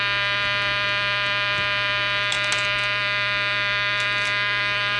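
Jesan KT002 CB walkie-talkie's audio stage oscillating: a steady buzz with a low fundamental and many overtones, with a few faint clicks in the middle. This audio instability racket is, in the servicer's view, a sign of faulty capacitors.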